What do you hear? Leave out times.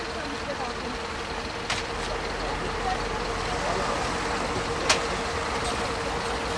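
A parked emergency vehicle's engine idling with a steady hum, and several sharp metallic knocks and clanks as a wheeled stretcher is loaded into an ambulance.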